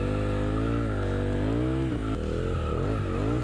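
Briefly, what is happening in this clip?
KTM 790 Duke's twin-cylinder engine revving up and down over and over, pitch rising and falling, with tyres squealing as the motorcycle is spun and drifted on tarmac.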